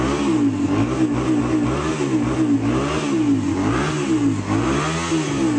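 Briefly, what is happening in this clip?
Suzuki Gladius 650 V-twin engine through an upgraded aftermarket exhaust, warmed up and in neutral.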